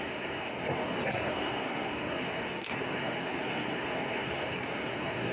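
Shallow river riffle rushing steadily over stones. A brief soft knock comes about a second in, and a sharp click about two and a half seconds in.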